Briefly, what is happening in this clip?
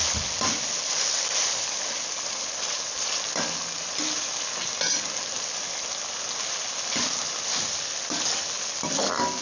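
Mutton liver masala sizzling in oil in a metal kadai, at the last frying stage when it is ready.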